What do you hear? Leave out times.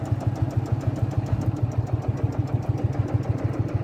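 Lanz Bulldog 3606's single-cylinder two-stroke engine running with a rapid, even beat while it drives a cable winch.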